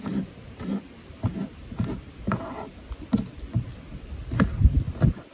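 Knife cutting a green bell pepper on a wooden cutting board: irregular knocks and taps about twice a second, with a few heavier thumps about four and a half seconds in. Faint bird chirps sound now and then.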